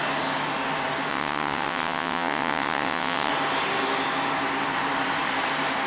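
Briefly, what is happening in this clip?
Turbofan engines of taxiing jet airliners, among them a Boeing 767-300, running at low taxi thrust: a steady hum and whine with several held tones.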